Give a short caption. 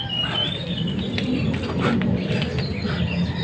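Birds chirping and calling in short whistled notes and glides, over a low steady rumble, with a few faint clicks.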